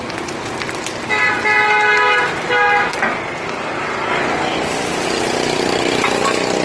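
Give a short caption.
Egg sizzling on a large flat street-stall griddle, with a metal spatula scraping and tapping on it against a background of street traffic.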